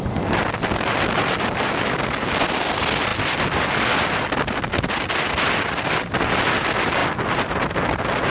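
Heavy wind buffeting the microphone of a camera moving at road speed, with motorcycle engines and road noise beneath.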